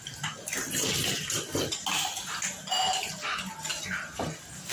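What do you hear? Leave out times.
A metal spoon clinking and scraping in a metal bowl of soup, with slurping sips of the liquid, in short irregular bursts.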